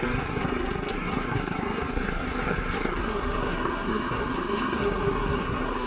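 Airbrush compressor running steadily, with the hiss of the airbrush spraying food colouring onto fondant. The motor's hum drops slightly in pitch about halfway through.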